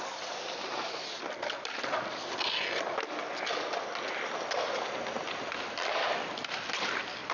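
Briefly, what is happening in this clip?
Skateboard wheels rolling on smooth concrete. Sharp clacks of the board popping and landing recur throughout.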